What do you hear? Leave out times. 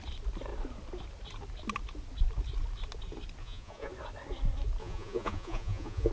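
Wind rumbling on the microphone and small waves lapping at a rocky shore, with scattered clicks of metal pliers working a hook out of a small catfish's mouth.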